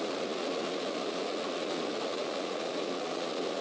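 Steady drone of a single-engine Cessna's piston engine and propeller in flight, heard inside the cockpit as an even rushing noise with no change.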